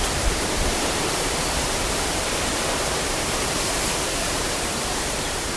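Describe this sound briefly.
Steady even hiss.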